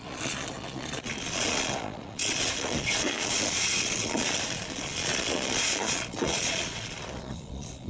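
Thick dish-soap suds being squeezed and worked by hand, a wet crunchy squishing with four sharper squelches in the middle, the first the loudest.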